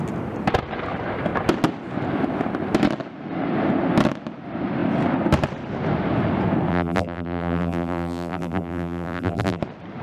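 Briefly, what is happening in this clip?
Aerial firework shells bursting in a rapid, unbroken barrage: overlapping booms merge into a continuous rumble, with many sharp reports on top.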